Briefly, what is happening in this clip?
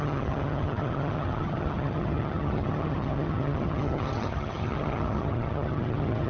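Class 43 HST diesel power car pulling out, a steady low engine rumble that grows louder as it passes.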